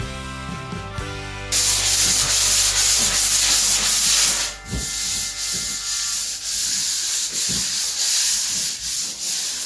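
Drywall being sanded by hand with a sanding sponge. Rapid, rasping back-and-forth strokes start suddenly about one and a half seconds in, are loudest for the next three seconds, then carry on more lightly.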